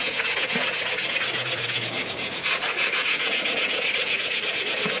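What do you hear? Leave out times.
A strip of sandpaper pulled rapidly back and forth, shoeshine style, around a knife handle of black-and-white G10 scales.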